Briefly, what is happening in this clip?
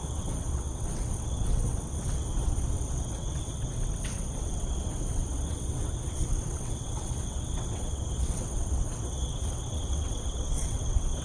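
Insects chirping in a steady, high-pitched chorus, with a lower chirp that comes and goes, over a low rumble and a few faint clicks.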